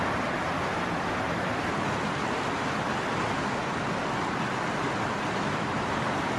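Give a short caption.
Heavy rain pouring down steadily, heard from under a corrugated iron shed roof.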